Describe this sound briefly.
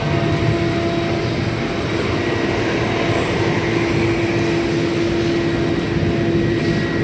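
Cloos GLC 503 CAPO MIG welding set switched on and idling, a steady machine hum holding one constant tone.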